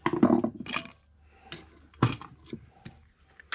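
Irregular metallic clinks and knocks of hand tools and loose parts on the Kohler Command engine's cylinder head, as the rocker arms are worked loose.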